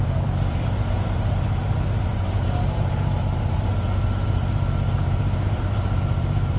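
Fire engine idling steadily, a constant low engine rumble.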